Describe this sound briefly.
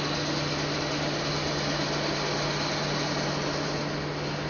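Shaking-table test rig running a sweep excitation.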